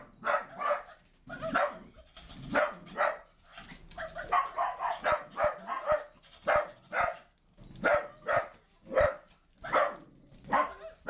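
A dog barking over and over in short, sharp barks, about two a second, without a break.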